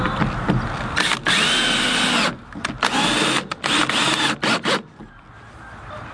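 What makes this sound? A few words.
power drill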